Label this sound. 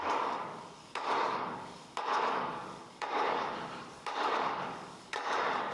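mallet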